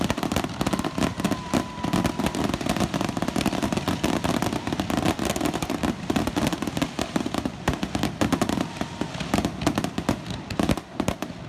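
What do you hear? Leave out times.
Aerial fireworks display.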